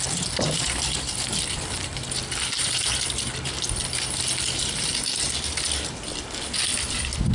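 A wooden staff swishing through the air in a run of fast swings, in irregular short swishes, with a brief low rumble near the end.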